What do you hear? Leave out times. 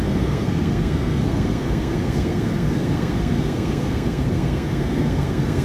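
Airliner cabin noise in flight, heard from a window seat: a steady, deep drone of the jet engines and rushing airflow.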